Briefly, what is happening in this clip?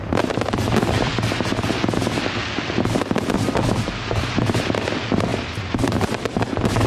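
Fireworks display: rapid, dense crackling and popping from fountains and small shells fired low over the water.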